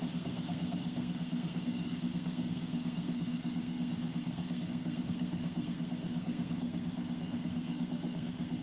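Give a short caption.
CNC gantry mill spindle running an eighth-inch two-flute end mill through aluminum at a steady pulsing hum, over the constant hiss of mist coolant spray.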